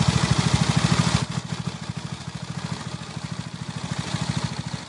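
Small petrol engine of lawn equipment running with a fast, even pulse, a little louder for the first second and a half.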